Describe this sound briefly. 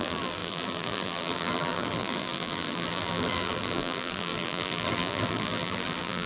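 Steady wind rushing over the microphone, with surf washing along the beach underneath.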